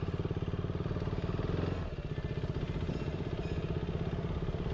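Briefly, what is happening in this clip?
A motor vehicle's engine running steadily, its pitch rising and falling a few times as it speeds up and slows down.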